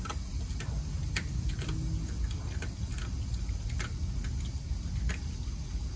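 Young opossum chewing dry cat food: irregular, crisp crunches about once or twice a second, over a steady low rumble.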